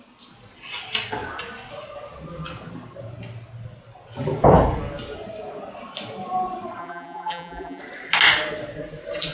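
Close-up handling of stiff paper strips being glued into loops: small clicks and paper rustles, with a knock about halfway through and a sharp click near the end.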